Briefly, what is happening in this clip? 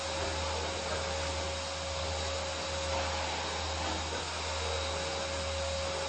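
Canister vacuum cleaner running steadily as its floor nozzle is pushed over a wooden floor: a rushing suction hiss with a constant high motor whine.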